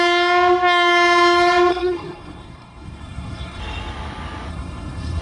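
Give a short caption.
Electric locomotive's horn sounding two long blasts.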